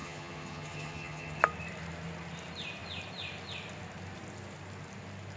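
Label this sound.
ambient noise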